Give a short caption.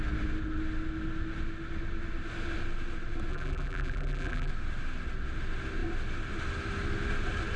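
Gato del Sol solar race car at speed: a steady electric motor whine over heavy road and wind rumble.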